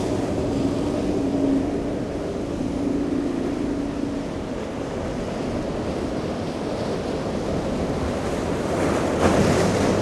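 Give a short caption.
Outboard motors on boats running through rough inlet surf, heard over breaking waves and wind buffeting the microphone.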